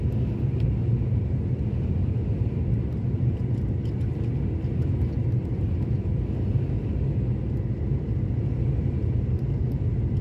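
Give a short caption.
Vehicle driving steadily at highway speed, a constant low engine and road rumble heard from inside the cab.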